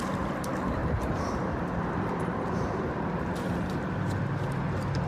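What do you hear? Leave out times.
A steady low engine drone with a constant rushing background and a few faint ticks.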